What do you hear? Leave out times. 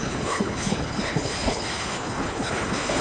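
South Western Railway passenger train running alongside the platform, rumbling, with its wheels squealing in several steady high tones and clicking over the rail joints and points.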